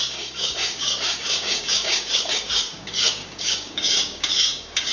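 A spatula scraping and stirring thick masala paste in a large metal kadhai, with even, repeated scraping strokes about two to three a second. The dry kala mutton masala is being roasted in oil on a low flame and kept stirred so it doesn't stick to the bottom of the pan.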